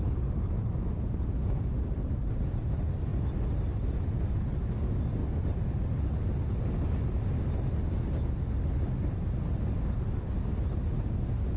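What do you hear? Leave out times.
Steady rumble of road and wind noise from a car driving on a motorway.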